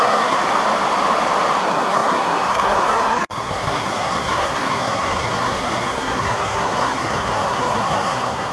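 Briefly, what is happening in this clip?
Stream water rushing steadily down a rocky cascade.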